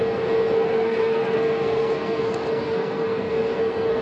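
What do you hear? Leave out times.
Jet airliner engines running with a dense rush and a steady high whine.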